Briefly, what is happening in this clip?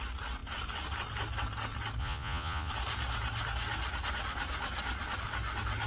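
Wooden craft stick stirring and scraping two-part epoxy filler on cardboard, a soft continuous scraping.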